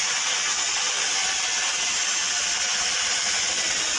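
Corded electric drill with a paddle mixer running steadily, stirring paint in a plastic bucket.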